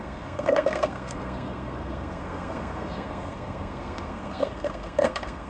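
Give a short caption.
Wood being cut from a small green twig.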